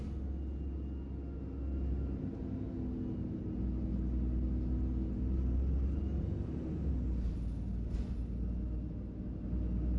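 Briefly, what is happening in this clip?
Diesel bus engine and ZF automatic gearbox, heard from on board, with a low rumble.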